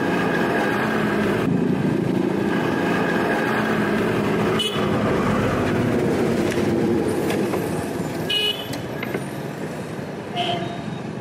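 Street ambience: a steady hum of road traffic, with a few brief horn toots in the last few seconds.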